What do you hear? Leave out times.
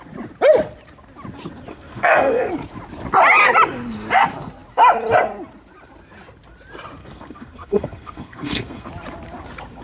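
A pack of dogs crowding together over food, breaking into short bursts of barking and snarling as they squabble.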